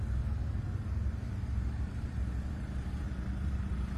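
A steady low hum from a machine or electrical source, unbroken and unchanging, over faint background hiss.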